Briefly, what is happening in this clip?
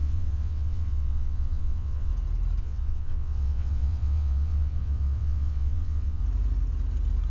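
Carbureted engine of a Class C motorhome running at low speed as it is backed and manoeuvred into place, a steady low rumble. The engine has a vacuum leak from a broken choke pull-off that makes it idle poorly.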